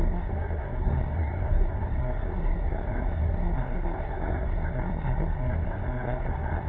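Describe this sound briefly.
A car driving at a steady speed, heard from inside the cabin: steady engine and road noise.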